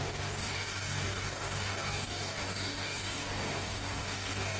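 Handheld angle grinder running steadily, its abrasive disc grinding a metal forging, with a high whine over rough grinding noise.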